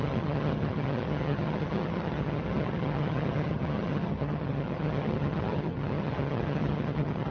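Niagara's Horseshoe Falls pouring over its brink into the basin: a loud, steady, deep rush of falling water that never pauses, heaviest in the low and middle range.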